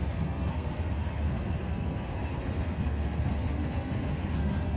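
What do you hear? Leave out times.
Loaded ore cars of a freight train rolling past: a steady rumble of steel wheels on the rails with wheel clatter, heaviest in the low end and unchanged throughout.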